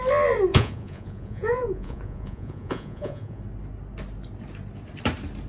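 Several sharp knocks and clicks of tableware being handled during a meal, the loudest about half a second in. Two short high-pitched vocal sounds, rising then falling, come about a second and one and a half seconds in.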